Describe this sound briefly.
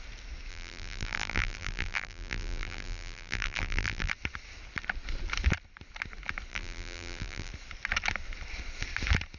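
Wind buffeting the camera's microphone during a fast descent on snow, with the hiss of edges sliding over snow. Irregular sharp knocks and clicks sound throughout.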